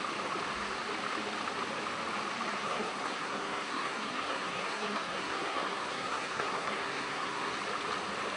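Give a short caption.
Steady rush of water circulating in an indoor saltwater fishing tank, an even hiss with no change in level.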